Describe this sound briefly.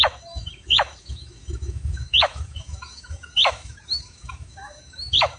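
Female quail calling.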